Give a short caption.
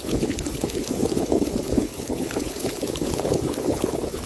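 A dog sled running over snow behind its team.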